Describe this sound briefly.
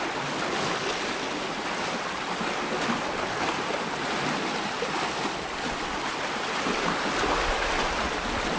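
Sea surf washing on a beach.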